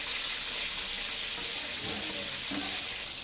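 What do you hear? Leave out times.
Food sizzling and frying in metal pans, with a metal spatula stirring a thick coconut-milk stew in a wok.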